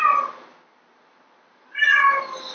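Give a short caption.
Domestic cat meowing repeatedly.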